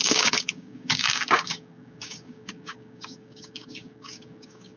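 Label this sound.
card pack wrapper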